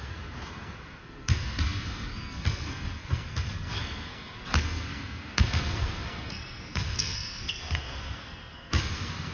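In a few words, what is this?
basketball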